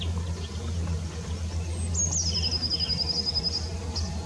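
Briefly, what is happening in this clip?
European greenfinch calling: a high note that drops quickly.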